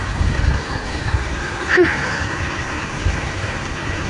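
Steady water noise of a pond's edge, water trickling and moving over rocks, with a low rumble. About two seconds in comes one brief, short pitched sound, the loudest moment.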